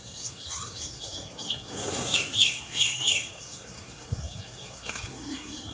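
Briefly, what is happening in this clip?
Small birds chirping and calling in the trees, many short overlapping notes.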